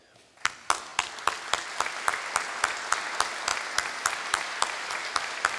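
Applause from a crowd, starting about half a second in, with one pair of hands clapping loud and close at a steady three to four claps a second.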